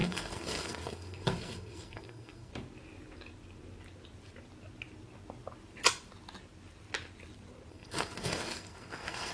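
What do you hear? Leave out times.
A person chewing and biting into a McDonald's sandwich.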